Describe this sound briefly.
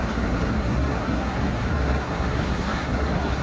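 Steady rumble of street traffic and a train from a film's soundtrack, played through a television's speakers and picked up across the room.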